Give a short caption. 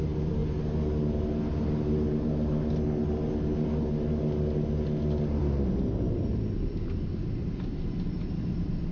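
The twin PT6A turboprop engines and propellers of a Beechcraft King Air A100 droning, heard inside the cockpit.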